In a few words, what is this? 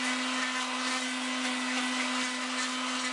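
grinder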